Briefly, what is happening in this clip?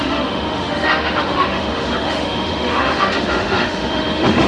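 A Singapore MRT train heard from inside the carriage while running along the track: a steady rumble of wheels on rail with a faint high steady whine. The rumble grows louder and heavier.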